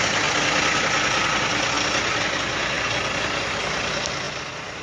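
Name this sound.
truck engine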